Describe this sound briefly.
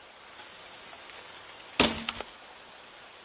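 Wooden poles knocking and clattering as a pole-built shelter is pulled apart.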